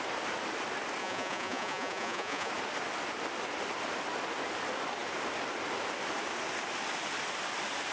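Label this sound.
floodwater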